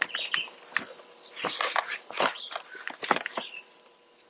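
Rustling and sharp clicks as a folding multi-tool is pulled out of its nylon belt pouch and handled, with light metallic clinks.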